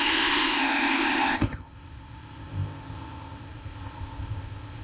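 FPV quadcopter's brushless motors and propellers whining close to the onboard camera, the pitch wavering with the throttle. About a second in there is a sharp knock as the drone comes down on the road and the motors cut out, leaving only faint outdoor background noise.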